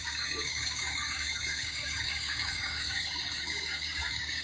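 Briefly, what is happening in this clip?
Steady low hum under a hiss, consistent with a fire engine's diesel engine running at the scene, with a couple of faint clicks.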